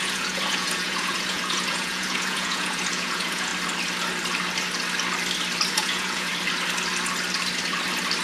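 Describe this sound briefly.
Aquarium water bubbling and trickling steadily from the tank's aeration and filter, over a steady low hum.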